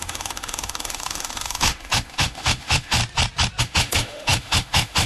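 Airsoft rifle firing a rapid string of semi-automatic shots, about five a second, starting about two seconds in.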